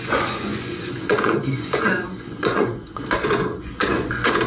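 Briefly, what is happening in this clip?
Kitchen clatter of cookware on a stovetop: a steady hiss.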